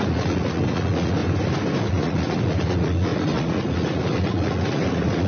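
Two drumlines of marching snare drums playing together. Many sticks strike the drums at once, making dense, loud drumming with no breaks.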